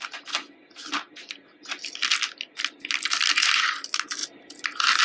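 Handling noise from a pearl necklace being picked up and laid out: scattered clicks of beads knocking together, with bursts of rustling and crinkling about two seconds in, around three to four seconds in and near the end.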